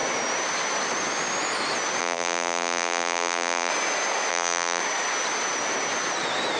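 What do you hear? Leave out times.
Wind rushing over the microphone of a camera on a mountain bike descending a paved road at over 60 km/h: a loud, steady roar with a thin, high whistle that wavers in pitch and breaks off now and then.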